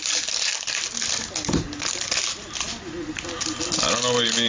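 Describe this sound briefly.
Foil trading-card pack wrappers crinkling and tearing as packs are ripped open.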